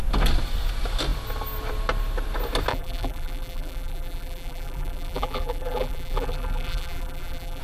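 Car cabin sound while driving slowly: a steady low rumble of engine and tyres, with scattered clicks and knocks, the loudest just after the start.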